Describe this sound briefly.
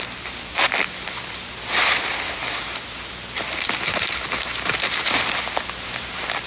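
Footsteps crunching in dry, packed snow.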